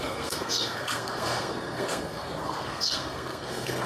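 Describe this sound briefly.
Small birds chirping in short scattered calls, with a few sharp clicks among them.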